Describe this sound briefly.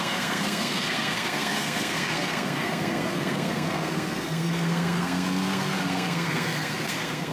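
A car driving past on the wet, snow-covered street.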